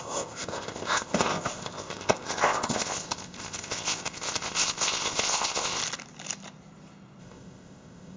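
Cardboard phone box handled with a few clicks and rustles as it is opened, then the phone's clear plastic bag crinkling as the phone is pulled out and unwrapped. The crinkling is densest around the middle and stops about six and a half seconds in.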